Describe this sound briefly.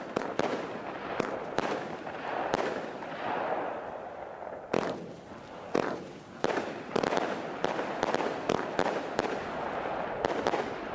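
Chili Snow 25 mm firework battery firing its shots: a fast run of sharp reports and bursting stars.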